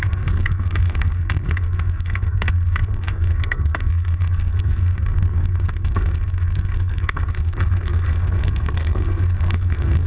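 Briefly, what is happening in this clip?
Steady low wind rumble on the microphone while riding fast over a rough dirt trail, with frequent clicks and rattles from the ride over the ground.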